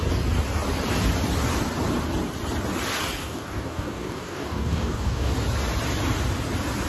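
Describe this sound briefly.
Heavy surf breaking on the shore, with strong wind buffeting the microphone. The noise swells and eases as the waves come in.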